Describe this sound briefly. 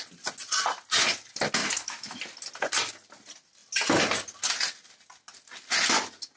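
Glued-on expanded polystyrene insulation, cut into strips together with its reinforcing mesh and filler coat, being levered off a wall with the blade of an old hand saw. It makes continuous irregular scraping, crunching and cracking as the foam and plaster tear away, with a few brief pauses.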